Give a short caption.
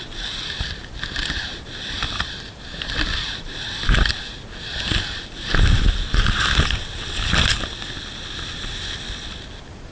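Underwater sound from a Water Wolf fishing camera housing drifting through kelp over the rocky bottom: a steady water hiss with scattered clicks.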